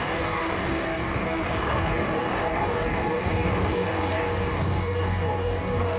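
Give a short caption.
Onewheel electric board's hub motor whining as it rides, several pitches gliding up and down together with speed, over a steady rush of rolling noise.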